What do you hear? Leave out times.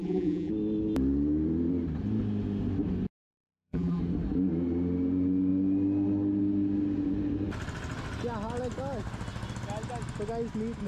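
Kawasaki Z900's inline-four engine pulling hard through the gears: its pitch climbs steadily in each gear and drops back at each upshift, several times over.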